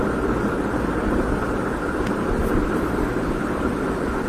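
Steady low-pitched background noise on an open microphone, even and unchanging, with no speech.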